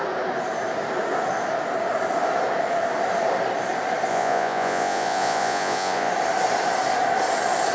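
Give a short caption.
Taipei Metro C381 electric train running through a tunnel, heard from inside the car: steady running noise with a constant mid-pitched tone.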